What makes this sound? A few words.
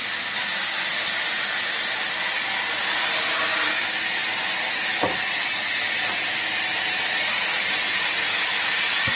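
sawmill saw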